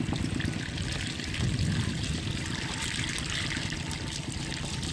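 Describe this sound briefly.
Water pouring and trickling steadily through a gap in a mud embankment, with a steady low rumble underneath.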